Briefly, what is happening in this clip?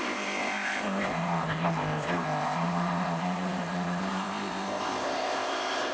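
Citroën rally car engine heard from inside the cabin, accelerating hard.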